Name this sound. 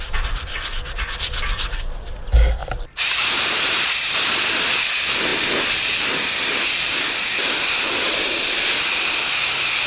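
sanding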